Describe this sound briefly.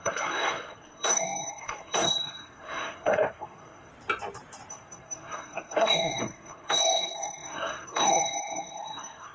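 Clock gong on a double fusee drop dial clock struck about a dozen times, each a short bright ring, in loose groups of two or three while the gong is being adjusted. Handling clunks and rustles come in between.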